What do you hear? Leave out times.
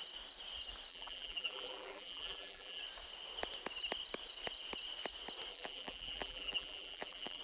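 Insects chirping in a steady high chorus.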